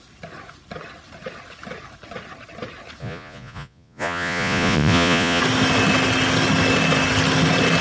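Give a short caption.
Electric hand mixer with twin wire beaters whipping a gelatin and sweetener marshmallow mixture in a plastic bowl. After a quieter stretch of uneven knocking.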